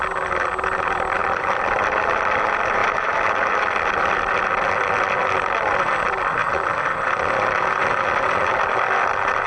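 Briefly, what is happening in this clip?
DJI Phantom quadcopter's electric motors and propellers, heard up close from the aircraft: a steady buzzing whine whose pitch wavers up and down as the motors change speed, with a constant hiss of air and wind over it.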